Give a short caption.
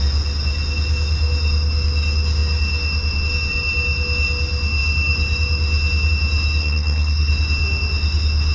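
Rail train carrying quarter-mile strings of continuous welded rail rolling past: a steady low rumble under a continuous high-pitched wheel squeal.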